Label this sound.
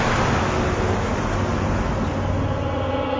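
rumble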